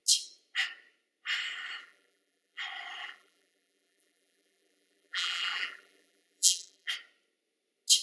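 Unvoiced vocal sounds made by performers: three pairs of sharp consonant-like clicks and hisses, each a high 'ts' followed quickly by a lower one, with three longer breathy, whispered exhalations between them, the first two about one and a half and two and a half seconds in and the third about five and a half seconds in.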